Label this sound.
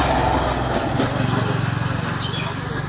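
ambient noise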